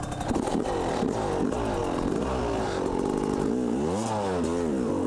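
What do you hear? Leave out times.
Yamaha dirt bike engine running and being revved up and down over and over, its pitch rising and falling as the rider works the bike stuck in a deep muddy rut.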